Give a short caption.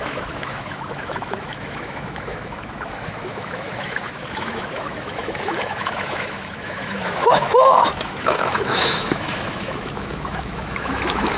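River water running and lapping around a wading angler's legs, with splashing as a chinook salmon is landed by hand.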